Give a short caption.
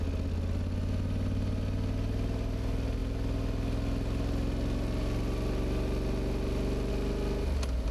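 Yamaha XSR700's CP2 parallel-twin engine through an SP Tadao Power Box Full RS full exhaust under way. The engine note climbs steadily.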